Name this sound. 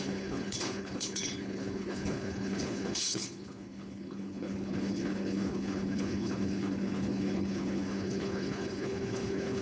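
hammer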